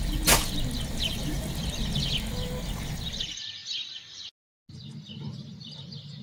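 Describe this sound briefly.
Food sizzling and crackling in a frying pan.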